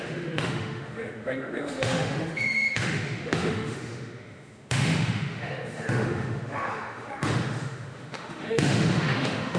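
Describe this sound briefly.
Volleyball being hit and thudding on a hard gym floor, with many sharp knocks through the rally. Players' voices and calls run between the knocks, echoing in the large hall.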